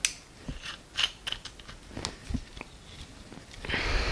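Small plastic parts of a GoPro tripod-mount adapter being handled and fitted, giving scattered light clicks and ticks, followed by a short rustling scrape near the end.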